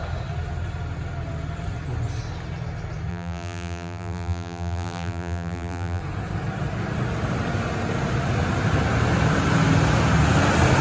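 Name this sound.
garbage truck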